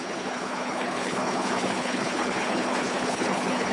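Diesel locomotive hauling passenger coaches toward the platform: a steady engine drone with a low hum, growing slowly louder as the train nears.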